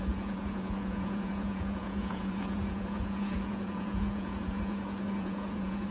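Steady low electrical hum with a faint hiss behind it: household background drone.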